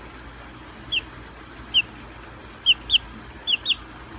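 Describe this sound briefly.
Buff Orpington chick peeping: about sixteen short, high, falling peeps at irregular intervals.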